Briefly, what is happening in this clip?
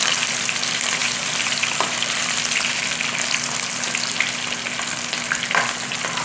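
Flour-dredged smelt frying in hot oil in a frying pan: a steady sizzle dotted with small crackles and pops.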